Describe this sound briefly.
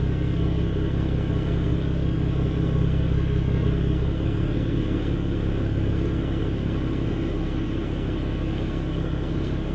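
BMW N52B30 3.0-litre straight-six idling after a cold start, heard at the tailpipes of a BMW Performance exhaust whose middle silencer has been replaced by a straight pipe: a steady, deep exhaust drone.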